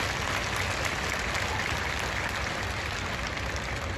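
Large crowd applauding: many hands clapping in a steady, dense patter.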